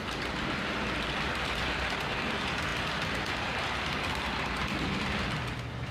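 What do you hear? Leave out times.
HO scale freight cars rolling along Kato Unitrack.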